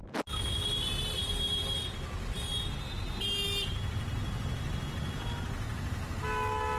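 Motor traffic in a jam: a steady engine rumble with vehicle horns honking over it, several short high toots in the first half, then a lower, fuller horn held for about a second near the end. It starts with a sudden jump from softer wind and riding noise about half a second in.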